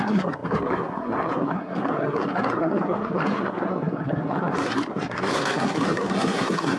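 Boeing 777-200 airliner landing: a steady jet rumble and roar as it touches down and rolls out along the runway, growing brighter and hissier about five seconds in.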